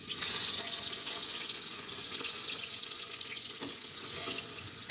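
Onions tipped into hot oil in a pressure cooker, sizzling loudly from about half a second in and carrying on steadily as a steel spoon stirs them, with a few light scrapes of the spoon on the pot.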